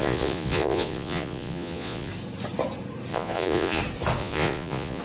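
Plastic toys knocking and clattering against a hard tabletop as a bulldog paws and tugs at them: a run of sharp knocks, the loudest about half a second in and a quick cluster about three seconds in.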